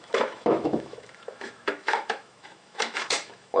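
Circle 10 AK-47 magazine being fitted into the rifle's magazine well: a series of sharp clicks and knocks of magazine on receiver, the loudest about three seconds in as it seats.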